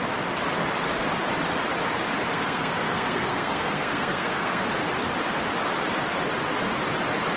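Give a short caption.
Steady rush of a rocky mountain stream running over riffles and small rapids.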